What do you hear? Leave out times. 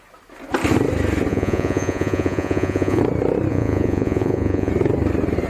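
Single-cylinder engine of a modified Bajaj Pulsar 150 running under way in traffic, its pitch rising and falling with the throttle, recorded through an action camera's built-in microphone with road and wind noise.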